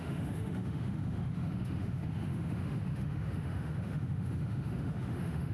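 Wind buffeting the microphone on an electric unicycle ridden at speed: a steady low rumble.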